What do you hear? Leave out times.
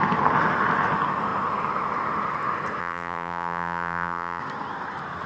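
A road vehicle passing.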